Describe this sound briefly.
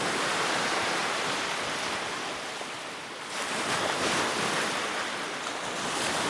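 Small sea waves washing up a sandy beach.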